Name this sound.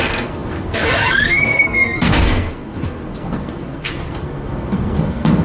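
creaking stairs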